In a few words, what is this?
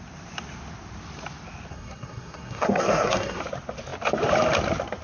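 lawn mower engine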